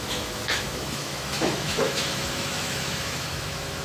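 Steady mechanical hum with a hiss, like a running fan, with a few short clicks and knocks about half a second in and again around one and a half seconds in.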